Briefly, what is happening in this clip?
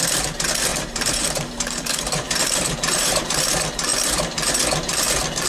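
Outsole stitching machine sewing a new leather sole to a Goodyear welt.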